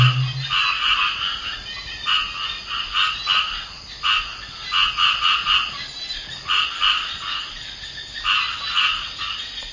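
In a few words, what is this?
frog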